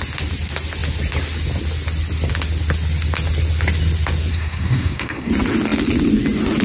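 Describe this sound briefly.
Wood and charcoal fire in a grill crackling with frequent sharp pops over a steady hiss of beef strips sizzling on the wire grate. The fire grows louder.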